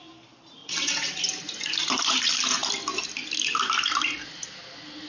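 Water poured from a plastic bottle into a stainless steel bowl holding two small live fish, splashing and trickling. It starts about half a second in and fades out near the end.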